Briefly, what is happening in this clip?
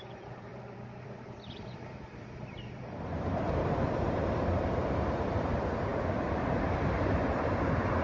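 Road traffic on a two-lane bridge.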